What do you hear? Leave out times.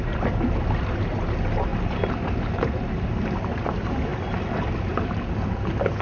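Steady wind rumble on the microphone, with small irregular splashes of water lapping against a boat.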